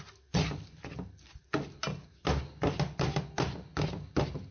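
Slotted spatula scraping and tapping against a nonstick frying pan as scrambled eggs are stirred: a run of short strokes that comes faster, about three a second, after the first couple of seconds.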